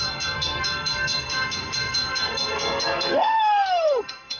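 Railroad grade-crossing warning bells ringing in rapid, even strokes, about four or five a second. Near the end a loud whoop rises and falls in pitch over about a second.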